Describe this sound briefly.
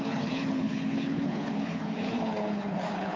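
Engines of several rokkiralli race cars, cheap old saloons, running hard together on the circuit. Their overlapping notes rise and fall as the cars are revved and shifted.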